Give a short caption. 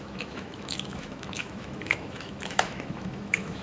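Close-up chewing and crunching of golgappe (pani puri), with sharp crunches at irregular intervals.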